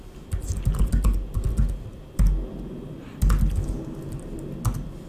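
Typing on a computer keyboard: a run of quick keystroke clicks, with two louder, deeper thumps about two and three seconds in.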